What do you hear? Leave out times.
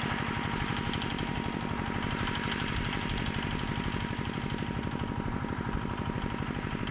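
Homemade motoblock-based mini tractor's engine running steadily while it drags hay, growing slowly fainter as the tractor moves away.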